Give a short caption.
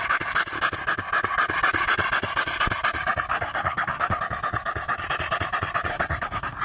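German Jagdterrier panting hard and fast with its tongue out, cooling itself in heavy heat.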